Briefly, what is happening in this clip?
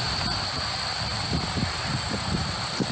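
Steady insect chorus holding two even high-pitched tones, with a few small clicks as wires and a hand tool are handled.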